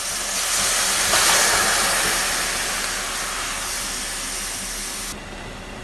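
Seasoned pork meat hitting a hot frying pan with minced garlic and sizzling loudly. The sizzle swells over the first second or so, slowly eases, and near the end drops suddenly to a quieter bubbling sizzle of meat cooking in its juices.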